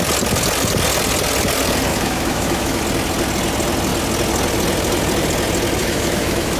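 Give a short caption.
Isuzu Giga heavy truck's diesel engine idling steadily.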